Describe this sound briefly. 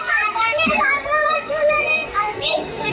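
Hubbub of many children's voices talking and calling out at once, with no single voice standing out.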